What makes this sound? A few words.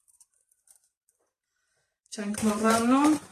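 woman's voice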